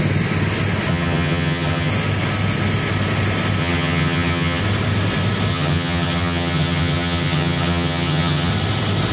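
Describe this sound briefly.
Tour helicopter in flight, heard from inside the cabin: the rotor and turbine engine make a loud, steady drone with a rapid low throb and faint steady whining tones above it.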